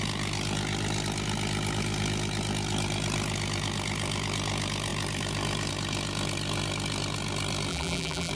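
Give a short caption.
Spitfire Mk XIV's Rolls-Royce Griffon V12 running steadily on a ground engine run, turning its propeller.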